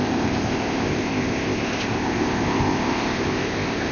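Ocean surf breaking and washing over a rocky shore, a steady roar of waves.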